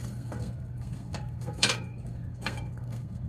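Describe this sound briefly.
Metal tongs clinking against charcoal briquettes and the stainless-steel Snow Peak Pack and Carry Fireplace as the coals are spread out, a scattered string of sharp clicks and clinks.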